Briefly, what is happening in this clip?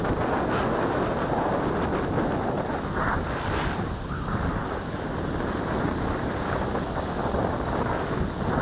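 Strong wind buffeting the microphone in gusts, over the wash of breaking surf.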